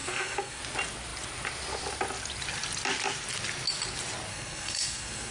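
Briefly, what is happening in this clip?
A metal resin-gun filter being swished and worked by hand in a plastic bucket of cleaning solvent: liquid sloshing and splashing with a dozen or so irregular knocks as it moves about.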